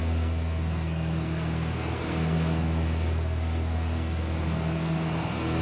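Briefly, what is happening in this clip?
Aircraft engine droning steadily, heard from on board.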